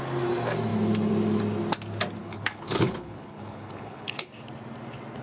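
Lower steel tailgate of a 1988 Toyota Land Cruiser HJ61 being unlatched and let down: a string of metallic clicks and clunks from the latch and support stays, the sharpest about three and four and a half seconds in. A low steady hum stops about two seconds in.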